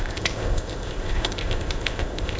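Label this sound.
cheese grater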